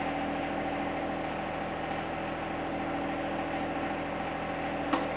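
John Deere compact tractor's diesel engine running steadily while it powers the backhoe hydraulics as the 260B bucket curls against the hydraulic thumb. There is a single short click about five seconds in.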